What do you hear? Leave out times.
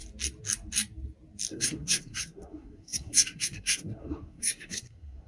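Straight razor scraping stubble of about three days' growth from a lathered face in short repeated strokes, each a crisp rasp, sometimes several in quick succession.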